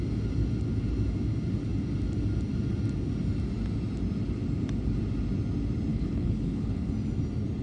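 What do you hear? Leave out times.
Airliner cabin noise on final approach: a steady deep rumble of engines and airflow.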